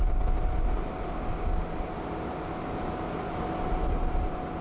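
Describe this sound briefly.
Diesel railcar pulling away from the platform.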